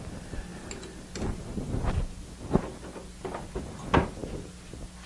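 Lathe chuck being loosened by hand to release a steel workpiece: a series of short metallic clicks and knocks, the sharpest a little after three and a half seconds in, over a steady low hum.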